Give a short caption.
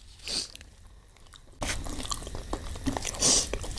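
Hand mixing rice with mashed-potato bharta and ghee on a steel plate: wet squelching with many small sharp clicks of fingers through the food.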